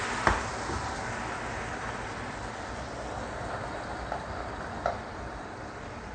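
Boiling water sizzling and hissing as it hits the hot non-stick wok of fried beef tendon and spices, fading gradually. A spatula knocks against the wok twice, about half a second in and again near the end.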